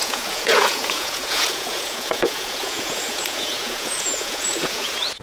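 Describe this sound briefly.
Oil sizzling steadily in a wok as whole boiled duck eggs fry with dried red chilies, with a few scrapes and two sharp clinks of a metal spatula against the pan.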